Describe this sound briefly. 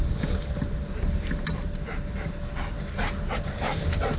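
German shepherd panting.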